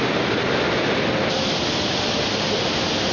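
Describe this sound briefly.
Steady rush of fast-flowing whitewater in a rocky mountain stream.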